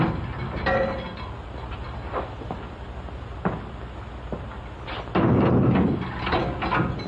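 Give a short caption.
Steel cell doors clanking and sliding, with a guard's footsteps knocking on a hard floor as he walks the corridor.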